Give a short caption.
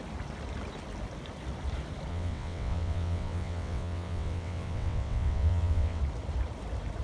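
A small stream running steadily, with a low, uneven rumble underneath.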